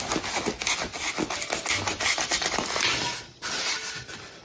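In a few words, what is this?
knife cutting foam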